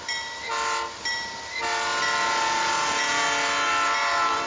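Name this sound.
train horn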